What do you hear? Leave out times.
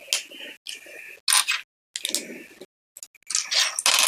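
Small plastic LEGO bricks clicking and clacking as they are handled and pressed together. An irregular scatter of short sharp clicks with a little scraping between them.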